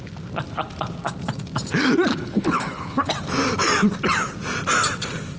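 A wounded man laughing in short, breathy bursts, with mouth clicks between them.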